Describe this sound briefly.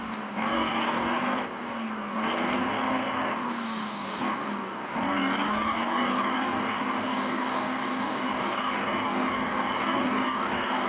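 Tatra 813 6x6 trial truck's diesel engine held at high revs under heavy load in deep mud. Its pitch repeatedly dips for a moment and climbs straight back as the throttle comes off and goes on again.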